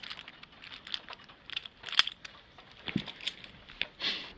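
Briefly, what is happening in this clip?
Small plastic fidget toy being twisted and flipped in the hands, giving irregular sharp clicks and clacks of plastic pieces snapping against each other.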